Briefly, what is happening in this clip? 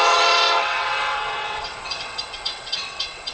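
EMD diesel locomotive's multi-chime air horn sounding the grade-crossing signal: two long blasts, a short one and a final long one, the standard warning for a road crossing.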